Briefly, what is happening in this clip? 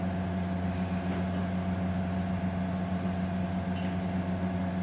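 Steady mechanical hum with a few faint clicks on top.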